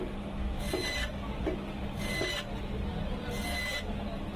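Electric fish-cutting band saw running with a steady hum while its blade cuts through steaks of a large shillong fish, backbone included. Three rasping cuts come about a second and a half apart.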